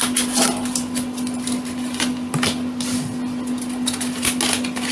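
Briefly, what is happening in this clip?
A deck of tarot cards being shuffled by hand: an irregular run of quick, crisp card snaps and slides, over a steady low hum.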